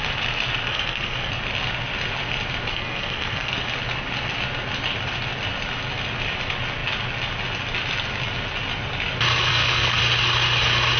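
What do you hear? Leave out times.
A gas welding torch burning steadily with a hiss while its flame heats a small gear.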